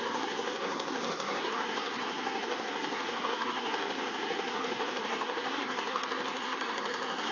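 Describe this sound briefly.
VST Shakti 130 DI power tiller's single-cylinder diesel engine running steadily while the tiller rotavates soil.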